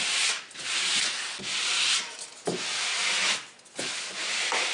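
Glued, crumpled brown paper being rubbed and smoothed flat against a wall with a small card, in about six scraping strokes.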